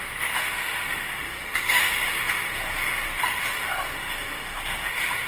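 Ice hockey skates scraping and hissing on the ice, with a sharp clack a little under two seconds in and a few lighter knocks.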